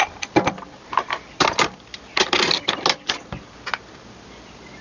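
Makeup cases and containers being handled: a run of irregular clicks and light clatter, with a short rustle in the middle, that stops about four seconds in.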